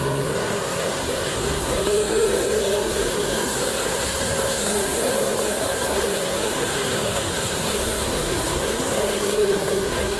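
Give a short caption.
Olivetti CNC horizontal boring mill running.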